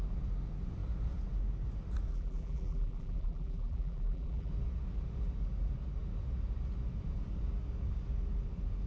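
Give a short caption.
Jet airliner taxiing, heard from inside the cabin: a steady low rumble of the engines at idle and the wheels rolling over concrete.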